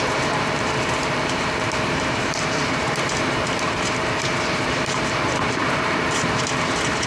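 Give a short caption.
Steady fan hum of the tennis hall's air-supported dome blower.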